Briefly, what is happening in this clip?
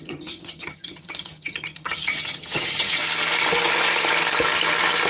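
Pre-boiled chicken frying in very hot oil in a pan.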